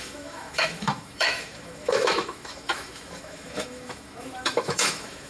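Scattered clinks and knocks of stainless steel plates, pot lids and a serving spoon during a meal, about a dozen, some with a short metallic ring, loudest about two seconds in and near the end.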